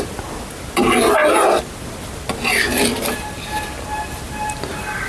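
Metal spatula scraping and stirring fish curry in a metal kadhai: three scraping strokes, the loudest about a second in.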